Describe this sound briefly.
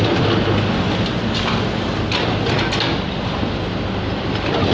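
Komatsu PC78UU excavator's diesel engine running steadily.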